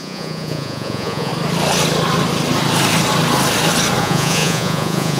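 A motor running, swelling over a couple of seconds and then fading, under a thin steady high insect buzz.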